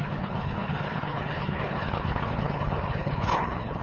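Homemade 424cc inline twin engine, built from two Predator 212 single-cylinder engines, running steadily, with one short sharp burst of sound about three and a half seconds in.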